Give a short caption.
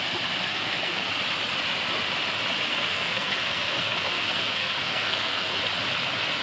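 Water pouring from a rock waterfall into a garden pond: several thin falls splashing onto the pond surface in a steady, even rush.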